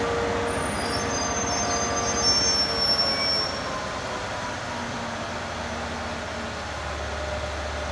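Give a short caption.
Speno RR16-M14 rail grinding train running with a steady mechanical hum and drone.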